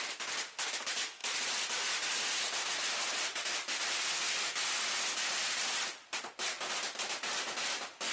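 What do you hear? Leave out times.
Strings of firecrackers going off in a dense, rapid crackle of bangs. The bangs keep up almost without break.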